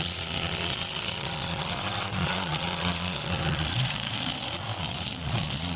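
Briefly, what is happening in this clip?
Several V8 demolition-derby cars running hard together, their engines revving up and down, with a few faint knocks from the cars pushing and hitting each other.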